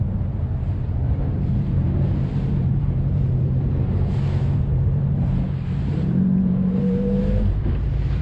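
Speedboat engine running hard at speed, with water rushing and the hull slapping through spray; the engine note climbs briefly about six seconds in.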